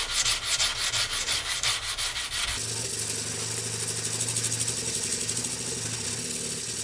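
Sandpaper rubbed back and forth by hand along a damascus steel blade in quick, rhythmic strokes. About two and a half seconds in, a steady low hum joins, and everything drops away just before the end.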